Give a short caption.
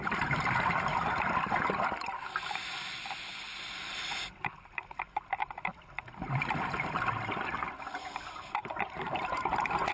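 Scuba diver breathing through a regulator underwater: exhaled bubbles rush and gurgle in long surges, about three breaths, with sharp clicks in between.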